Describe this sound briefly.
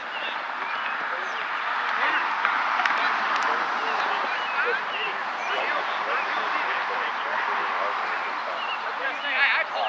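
Many overlapping voices calling and chattering across an open soccer field.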